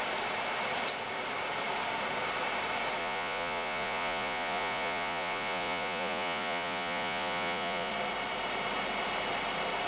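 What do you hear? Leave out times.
Milling machine running with a face-milling cutter cutting across a laminated steel block: a steady machining noise with a whine.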